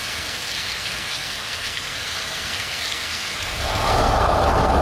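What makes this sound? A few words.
thunderstorm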